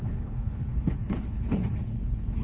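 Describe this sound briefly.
Drift kart's motor whining.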